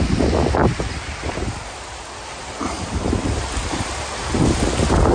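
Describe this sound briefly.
Wind buffeting the microphone in irregular gusts.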